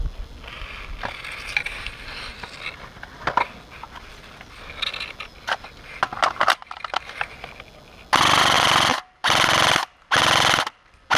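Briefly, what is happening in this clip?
Airsoft rifles firing short bursts, about a dozen in all.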